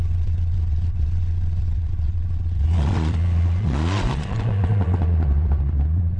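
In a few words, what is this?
car engine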